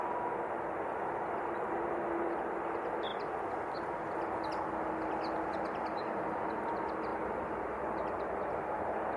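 Steady outdoor background noise with a faint hum, and small birds giving short high chirps scattered through the middle.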